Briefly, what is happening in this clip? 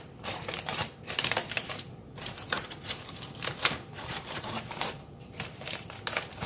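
Aluminium foil crinkling and rustling as it is peeled open and unwrapped by hand, in an irregular run of sharp crackles.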